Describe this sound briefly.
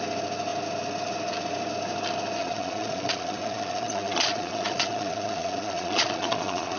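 Drill press motor running steadily with an even hum while drilling holes into a wooden block, with a few small clicks.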